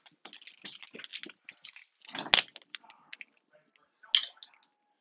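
Plastic Gatorade bottle being handled and its screw cap twisted off: a run of crinkly plastic clicks and crackles, with a sharp crack about two seconds in and another sharp click about four seconds in.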